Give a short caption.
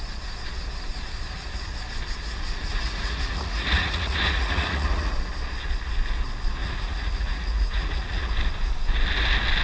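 Wind buffeting the microphone during a ride along a road, a steady low rumble throughout.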